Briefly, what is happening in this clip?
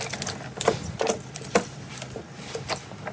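Hands stretching and pressing clear slime in a bowl: a run of short crackling, tearing pops with brief silent gaps between them.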